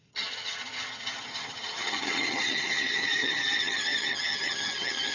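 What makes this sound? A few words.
pencil sharpener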